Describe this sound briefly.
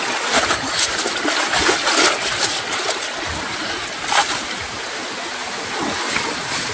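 A shallow rocky stream running steadily.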